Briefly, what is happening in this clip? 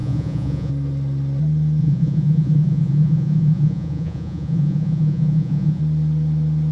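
Diesel engine of a tracked digger derrick running with a steady low drone.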